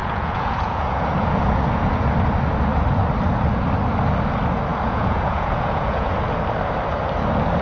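Steady outdoor city ambience: a continuous low rumble under an even hiss, with no distinct events standing out.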